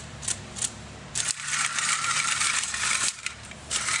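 OWI Kingii robot frilled lizard hissing through its small built-in speaker, set off by a hand in front of its sensor. It gives three short hisses, then one long hiss of about two seconds, and a further short hiss near the end.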